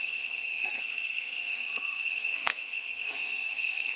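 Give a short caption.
Steady, high-pitched drone of insects calling, unbroken throughout.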